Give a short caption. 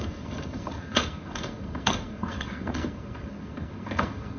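Ceiling fan running: a steady low hum under irregular bursts of light clicking and rattling.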